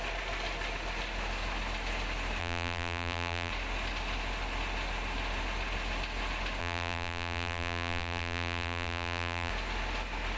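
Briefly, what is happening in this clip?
Bus diesel engine idling steadily, a constant low hum with no change in speed.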